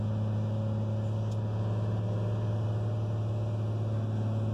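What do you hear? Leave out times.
Articulating dump truck's diesel engine droning steadily under way, heard from inside the cab, holding one pitch with no gear changes: the automatic transmission won't upshift, which the driver can't account for.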